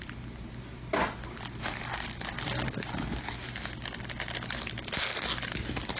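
Plastic and cardboard packaging of a trading-card structure deck being handled and pulled open: continuous crinkling and crackling, with two louder sharp crackles about a second in and about five seconds in.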